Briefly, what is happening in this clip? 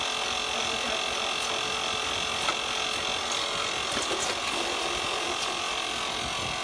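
Vacuum coffee-powder packing machine running under test: a loud, steady mechanical whir with several sustained tones.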